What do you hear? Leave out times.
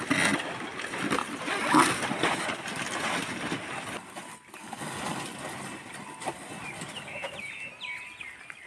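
Dry palm fronds rustling and crackling, with snapping and tearing of fibrous stalks, as a young fan palm is wrenched and pulled out of the ground by hand. The noise comes in uneven bursts.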